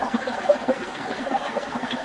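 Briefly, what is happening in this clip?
A small, shallow stream running over rocks: a steady flow of water with many quick little splashes.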